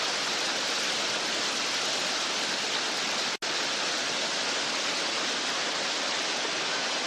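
Whitewater rapids of the Belaya River rushing in a steady, loud roar of churning water, as a raft is paddled through them. The sound cuts out for an instant about halfway through.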